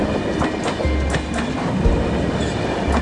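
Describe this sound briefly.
Passenger train coaches rolling past at speed, a steady rumble with repeated clicks from the wheels passing over rail joints.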